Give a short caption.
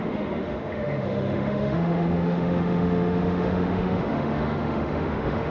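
Road and wind noise from inside a moving vehicle driving on fresh asphalt, with a steady low hum that shifts to a different pitch a few times.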